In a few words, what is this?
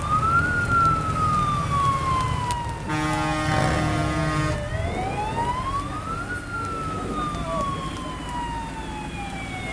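siren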